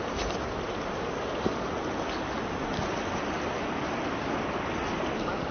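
Steady rushing outdoor ambience of a mountain slope, with a faint tick a little under one and a half seconds in.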